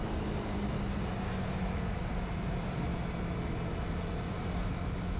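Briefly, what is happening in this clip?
Honda CB300R single-cylinder engine under way, heard over strong wind rush.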